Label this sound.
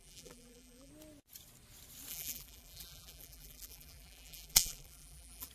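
wood fire stove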